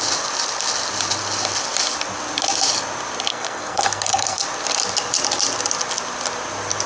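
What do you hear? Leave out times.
Thin plastic drink-powder sachets and kit packaging crinkling and crackling in irregular bursts as they are handled and tapped out over a plastic flask.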